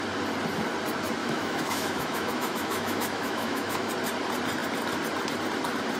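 Steady background hiss with faint, light scratches and ticks of a fine paintbrush and fingers working on a mask.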